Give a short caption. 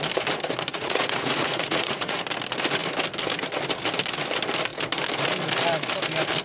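Heavy rain and hail from a severe thunderstorm falling steadily: a dense, unbroken patter of countless small impacts.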